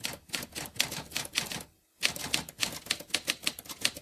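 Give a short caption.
Typewriter keys striking in quick runs of clacks as letters are typed out.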